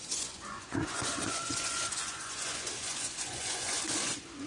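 Rustling and crackling of tomato vines and leaves as ripe tomatoes are pulled off by hand, with a couple of dull thumps about a second in.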